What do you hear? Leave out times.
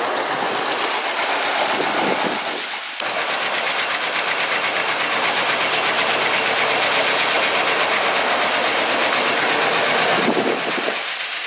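Narrowboat engine running steadily under way, a rhythmic mechanical chugging.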